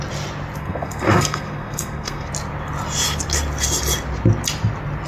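Fingers mixing and scooping rice and curry in a ceramic bowl: soft scraping and squishing with a few short sharp clicks, the loudest about a second in and two more close together near the end.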